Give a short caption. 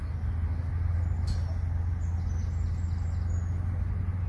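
An engine running steadily with a low drone.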